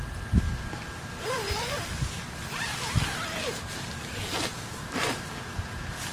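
Nylon tent door zipper being pulled shut in several short runs.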